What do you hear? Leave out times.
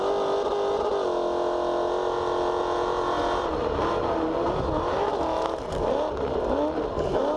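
TORC Pro Light off-road race truck's engine at racing revs, heard from inside the cab.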